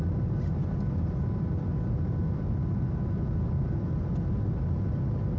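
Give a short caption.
Cabin noise of a Boeing 737-800 on approach, heard from a window seat over the wing: a loud, steady roar of its CFM56-7B engines and the airflow.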